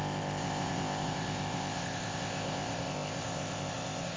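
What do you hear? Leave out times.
Chainsaw running at high revs while cutting a tree root stump.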